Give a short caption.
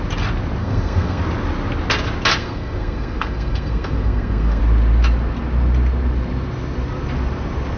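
Street traffic: the low, uneven rumble of passing vehicles that swells and fades.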